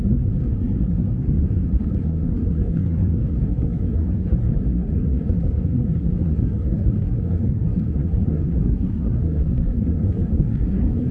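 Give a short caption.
Jet airliner cabin noise during takeoff: the engines at takeoff thrust and the roll down the runway make a loud, steady low rumble with a faint constant hum.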